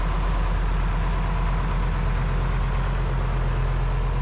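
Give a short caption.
Deutz DX 90 tractor's air-cooled six-cylinder diesel idling steadily.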